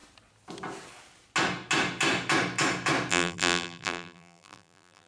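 Hammer blows on a steel square-tube frame rail of a dirt late model chassis, tapping the rail section into place: about eight quick strikes at roughly three a second, with the steel ringing under them.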